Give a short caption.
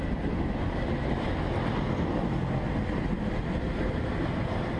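A string of autorack freight cars rolling past at trackside: a steady, loud rumble and rattle of steel wheels on the rails.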